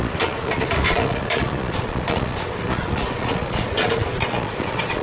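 Light clicks and taps of an aluminium heatsink bar and LED backlight strip being handled against a TV's sheet-metal rear chassis, about five scattered knocks.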